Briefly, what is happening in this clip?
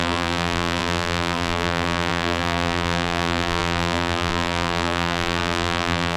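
Small waterfall cascading over rocks into white water: a steady, even rush of water.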